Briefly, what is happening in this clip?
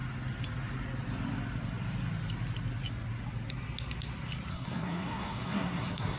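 Aluminium locking carabiners being handled.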